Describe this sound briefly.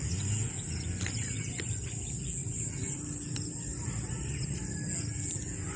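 Birds chirping and calling, over a steady high-pitched hum and a low rumble.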